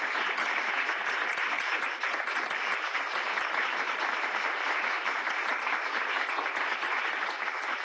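Audience applauding, dense steady clapping from a hall full of people, easing off near the end.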